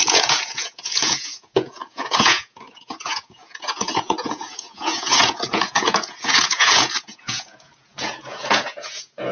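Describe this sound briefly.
A trading-card blaster box being torn open by hand: the cardboard flap ripping and the foil-wrapped card packs rustling as they are pulled out. It comes as a run of short, irregular rips and crinkles.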